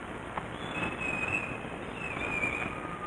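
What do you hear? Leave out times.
A songbird singing faint, clear whistled notes: held notes.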